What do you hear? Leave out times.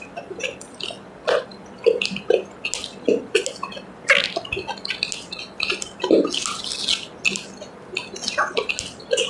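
Close-up eating sounds of chole with puri eaten by hand: chewing and wet mouth smacks, with short irregular clicks scattered throughout.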